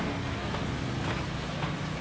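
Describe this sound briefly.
Street-market ambience.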